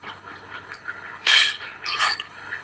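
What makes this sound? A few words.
cracker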